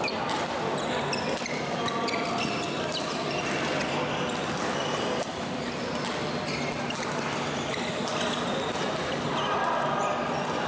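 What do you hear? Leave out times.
Echoing din of a busy badminton hall: rackets hitting shuttlecocks on the surrounding courts in many sharp clicks, short high squeaks of shoes on the court mats, and scattered voices.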